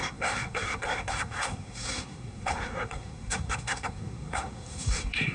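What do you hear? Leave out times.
Felt-tip marker drawing on paper: faint, irregular short scratchy strokes, with a few longer strokes mixed in.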